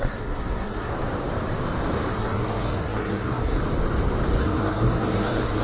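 Steady rumbling rush of wind buffeting the microphone over the sea, with one sharp knock about a third of half a second in.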